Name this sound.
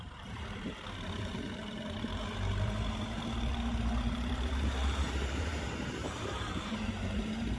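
tractor engine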